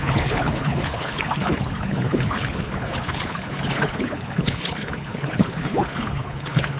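Steady noise of wind and water around a bass boat drifting on the lake, with a low steady hum underneath and a few light knocks.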